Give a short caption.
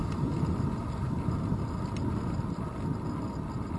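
Wind and road rumble picked up by a handlebar-mounted GoPro camera on a bicycle rolling along a paved path: a steady, uneven low rumble.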